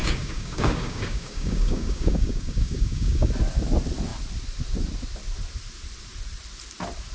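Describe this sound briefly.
Lumber planks being slid off a trailer and set down, a string of wooden knocks and clatters over a low rumble.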